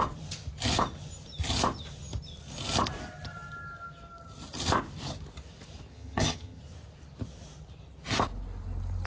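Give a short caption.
Kitchen knife slicing onion on a wooden cutting board: sharp separate knocks of the blade hitting the board, irregular, some in quick runs of several strokes.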